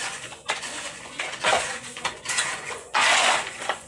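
A shovel scraping and digging into a heap of soil and rubble, irregular gritty scrapes with a sharp one about one and a half seconds in and a longer, louder scrape at about three seconds.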